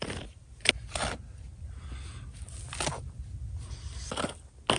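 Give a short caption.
A series of short crunches and scrapes at uneven intervals, over a steady low rumble.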